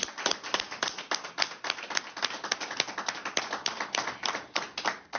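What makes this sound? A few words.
clapping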